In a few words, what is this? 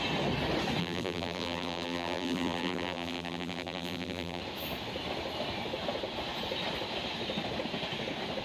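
train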